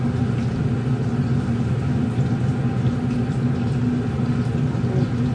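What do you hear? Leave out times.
Kitchen range hood exhaust fan running, a steady hum over an even rush of air.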